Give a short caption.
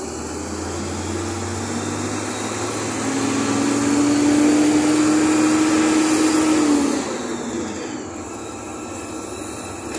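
Bus engine and road noise heard from inside the bus. It swells as the bus picks up speed, with a slowly rising whine.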